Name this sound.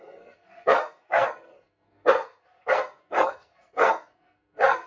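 dog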